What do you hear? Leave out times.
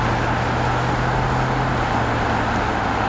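Volvo S60 Polestar Engineered's four-cylinder engine running at a steady speed with tyre and road noise, as the car drives along a winding road.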